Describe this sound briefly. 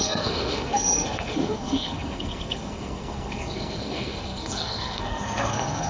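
Alarm calls of small backyard songbirds, which the recordist heard as mostly Carolina chickadees and tufted titmice.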